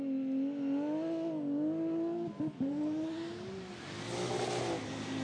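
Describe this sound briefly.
Porsche 911 rally cars' flat-six engines at full throttle, one car after another on the stage. Each engine climbs hard through the revs and drops back at every gear change, with lifts and blips between.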